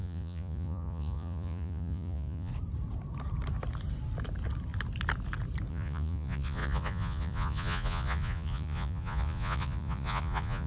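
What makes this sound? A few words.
crackling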